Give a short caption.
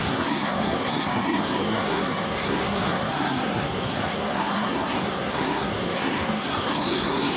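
Outdoor insect chorus: a steady, high-pitched shrill of insects at several pitches, over a steady background noise.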